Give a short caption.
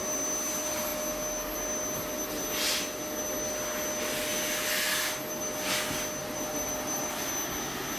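A steady electric motor whine with a constant mid-pitched tone. A few short clicks and scuffs sound over it here and there.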